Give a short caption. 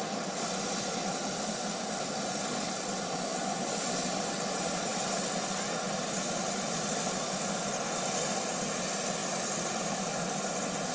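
V-22 Osprey tiltrotor on the ground with a turbine running steadily, an even loud rush with a faint whine, while its rotor blades fold up for stowage.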